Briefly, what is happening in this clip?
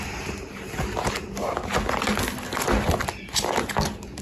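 Pages and plastic sheet protectors in a ring binder being flipped over by hand, rustling and crinkling, with a few sharp taps as the sheets fall against the rings and dividers.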